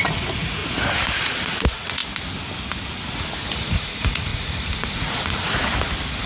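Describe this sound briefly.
Log campfire crackling, with irregular sharp pops and snaps from the burning wood.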